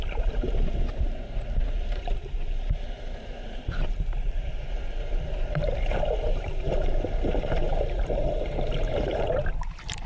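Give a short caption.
Muffled water sloshing and gurgling picked up by a camera held just under the sea surface.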